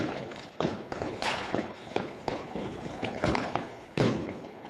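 Many fireworks and firecrackers going off across a city: irregular bangs of varying loudness, each trailing off in echo, with the loudest about four seconds in.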